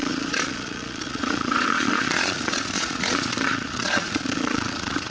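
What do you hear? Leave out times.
Quad (ATV) engine running under way, its level and revs rising and falling.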